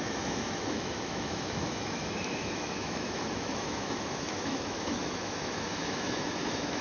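Class 313 electric multiple unit moving slowly through the station, a steady, even running noise with no distinct clicks or knocks.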